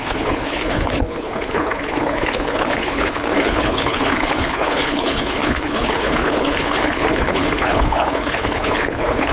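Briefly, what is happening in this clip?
Gravel bike tyres rolling over a gravel track: a steady rumble and crunch, with many small clicks and knocks.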